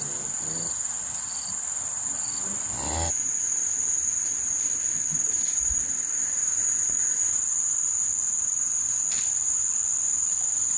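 Insects keeping up a steady, high-pitched drone.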